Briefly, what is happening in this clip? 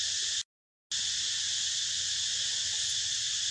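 Steady high-pitched hiss of an insect chorus.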